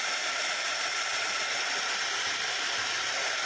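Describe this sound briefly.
Handheld craft heat tool blowing hot air onto a wet watercolor painting to dry it: a steady airy hiss with a thin, high, steady whine in it.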